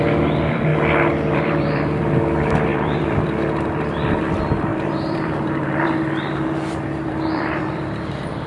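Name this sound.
engine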